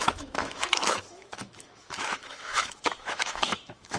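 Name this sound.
card packs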